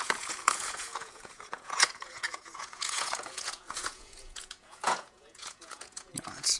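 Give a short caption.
Plastic shrink wrap and packaging on trading-card boxes being torn and crinkled by hand, an irregular run of crackles and rustles.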